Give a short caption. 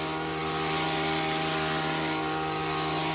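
Gasoline dual-blade hedge trimmer's small two-stroke engine running at high speed while its blades cut through tea bushes. The engine holds steady.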